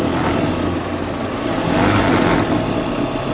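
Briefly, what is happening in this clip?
Juki MO-3616 industrial overlock serger running at sewing speed, stitching a 5-thread overlock seam. A steady mechanical running noise over a low hum swells and eases a few times.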